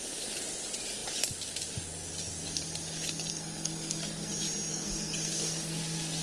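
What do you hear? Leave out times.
Steady high-pitched buzz of tropical forest insects.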